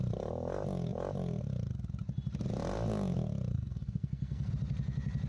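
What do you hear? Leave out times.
Royal Enfield Super Meteor 650's 648 cc parallel-twin running through a Dug Dug Venom aftermarket exhaust.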